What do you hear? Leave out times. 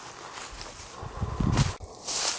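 Footsteps crunching through dry leaves and brush.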